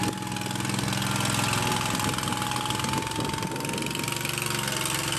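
Gas engine of a 2013 Dixie Chopper Classic 2760 zero-turn mower running steadily, with a faint steady whine alongside it.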